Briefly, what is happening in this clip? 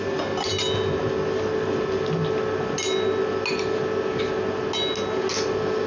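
A metal utensil clinking against a ceramic bowl as basil leaves are handled: about six short ringing clinks, scattered through the stretch, over a steady low hum.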